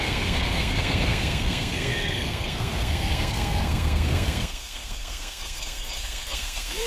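Water rushing and spraying, with wind buffeting an action camera skimming along a lake's surface behind a cable-towed wakeboard. About four seconds in, the rushing noise drops off sharply. Near the end a short rising-then-falling tone is heard.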